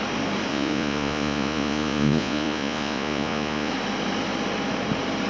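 Kubota RX-306E mini excavator running with its engine and hydraulics working as the boom, arm and bucket move, its steady hum shifting in pitch about half a second in. A short clunk about two seconds in, with a lighter knock near the end.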